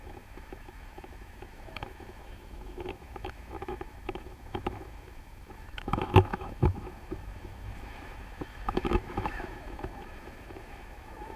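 Steady wind rushing over the camera microphone in flight under a tandem paraglider, with a few short knocks and rustles about halfway through and again near 9 s.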